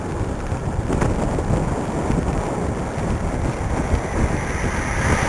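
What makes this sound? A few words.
wind noise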